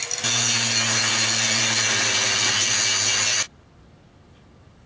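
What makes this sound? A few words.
angle grinder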